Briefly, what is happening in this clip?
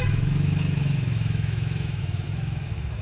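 Street traffic.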